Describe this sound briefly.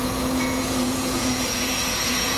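Norfolk Southern diesel locomotive's air horn blowing two long chord blasts.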